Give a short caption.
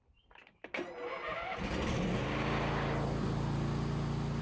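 Husqvarna YTH2348 riding mower's 23-horsepower Briggs & Stratton Intek engine cold-started.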